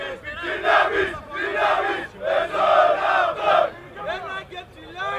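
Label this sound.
crowd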